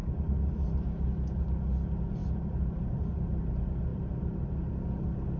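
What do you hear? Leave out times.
A car driving in city traffic, a steady low rumble of engine and road noise.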